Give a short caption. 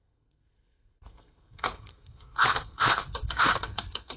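Airsoft gun firing single shots.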